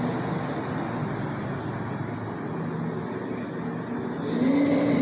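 Steady low rumble of a running motor vehicle, with a faint hum, swelling briefly near the end.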